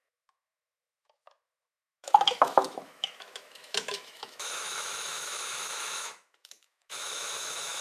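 Clattering and knocking as beef cubes and vegetables are tipped into a plastic chopper bowl, then a Lacuzin hand blender with its chopper attachment runs in two pulses of about two seconds each, a steady whir, mincing the beef.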